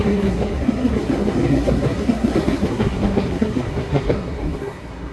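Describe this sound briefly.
Electric commuter train passing close by, with a whine that climbs in pitch in repeated steps as it accelerates, over a rumble and clickety-clack of wheels on the rails. The noise grows loudest mid-way.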